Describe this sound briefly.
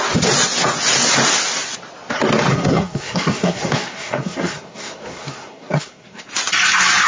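A toilet flushing.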